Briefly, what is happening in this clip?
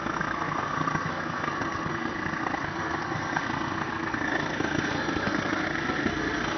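Gas rotisserie chicken oven giving off a steady, unbroken mechanical running noise.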